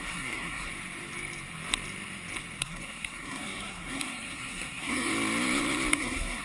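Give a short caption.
Motocross bike's engine close to an on-board camera, revving up and falling back again and again as the rider works the throttle and gears around the track, with a couple of sharp knocks from the bike hitting bumps.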